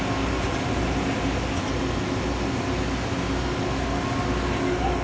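Air-driven high-pressure hydraulic pump unit running while it pressurises the bearing-nut tightening jacks, with a low throb repeating about every two-thirds of a second over steady machinery noise.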